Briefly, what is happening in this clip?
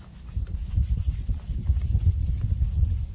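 Sandpaper rubbing back and forth over the brass bell of an old steam whistle, polishing it.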